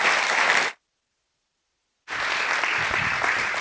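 Church congregation applauding. The sound cuts out to dead silence for just over a second, about a second in, then the applause resumes.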